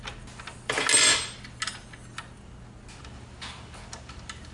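Small metallic clicks and clinks as the arbor bolt and washer of a DeWalt DWS779 sliding miter saw are turned loose by hand, with one louder, brief clatter about a second in.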